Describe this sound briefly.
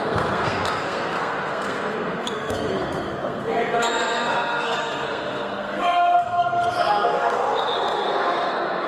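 Handball bouncing on a sports-hall floor during play, with players calling out, all echoing in a large hall.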